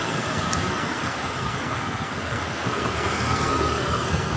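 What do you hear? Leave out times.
Steady roar of heavy surf breaking against a seawall, blended with road traffic noise.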